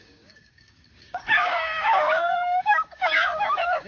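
Beagle-type rabbit hound baying while running a rabbit: one long drawn-out bay about one and a half seconds in, then a shorter one near the end.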